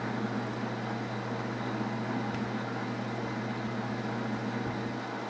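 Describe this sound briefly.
Metal lathe running steadily at speed with a steady low hum while a parting tool cuts off a bronze eccentric from bar stock.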